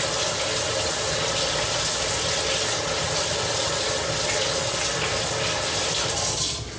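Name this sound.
water tap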